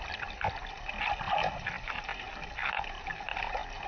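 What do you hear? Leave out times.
Water heard while snorkeling: irregular crackling clicks and gurgling over a steady hum.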